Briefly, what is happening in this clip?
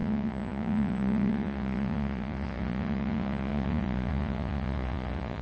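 Beech C-99 Airliner's twin turboprop engines at takeoff power as it lifts off and climbs away: a steady propeller drone with a thin high whine, fading gradually as the aircraft moves off.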